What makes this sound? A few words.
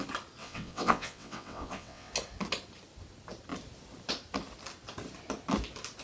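slime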